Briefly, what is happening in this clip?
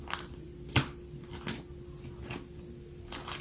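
Plastic coin album pages being turned and handled with coins in their pockets: a scatter of light clicks and crinkles.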